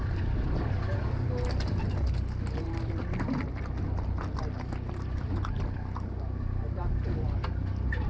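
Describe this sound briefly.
A boat's engine running with a steady low hum, with wind buffeting the microphone. Scattered knocks and rustles of handling gear and a fish come on top of it.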